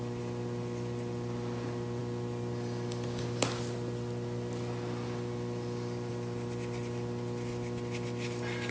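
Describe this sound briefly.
Steady electrical mains hum throughout.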